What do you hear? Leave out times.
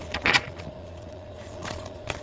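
A deck of tarot cards being shuffled and handled by hand: irregular clicks and snaps of the cards, a few of them sharper.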